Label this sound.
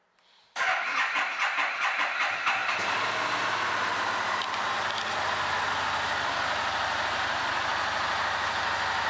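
motorcycle engine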